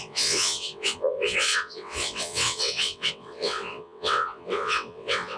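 A metal spoon scooping soft ice-cream pie out of a glass dish and dropping it into a drinking glass: a quick run of short, irregular scraping sounds that thin out near the end.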